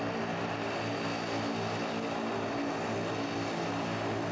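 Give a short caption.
Twin turboprop engines of an ATR 42-500 running at low taxi power, their six-bladed propellers giving a steady drone of several held hum tones over a rushing noise.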